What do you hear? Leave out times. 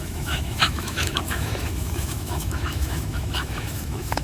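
Two dogs play-wrestling, panting, with many short, scattered sharp noises from the tussle over a steady low rumble.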